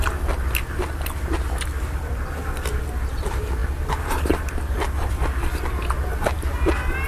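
Close-miked chewing of stir-fried bamboo shoots: soft crunching with many small wet mouth clicks and smacks.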